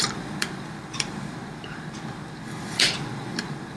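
Hands tapping and brushing together while signing: a few soft clicks and one sharp clap about three seconds in.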